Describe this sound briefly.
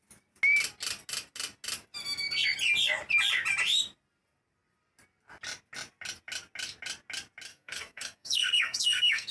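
Caged common myna (jalak nias) calling loudly in runs of harsh squawks and whistled notes.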